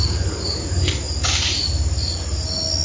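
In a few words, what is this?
insect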